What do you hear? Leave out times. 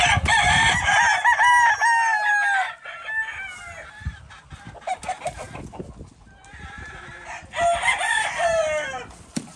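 Several roosters crowing again and again, some crows overlapping, with clucking in between.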